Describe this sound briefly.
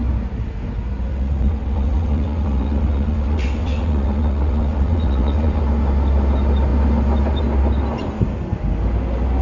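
Heavy diesel earthmoving machinery running steadily.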